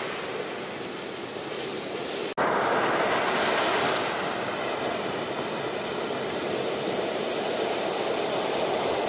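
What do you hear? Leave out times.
Rushing, churning water.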